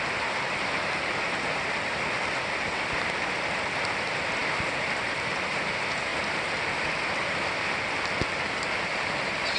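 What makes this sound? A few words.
rain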